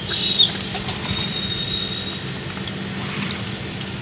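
Outdoor ambience with a steady low hum, a short sharp high-pitched chirp about half a second in, and a thin, steady high whistle-like tone for about a second shortly after.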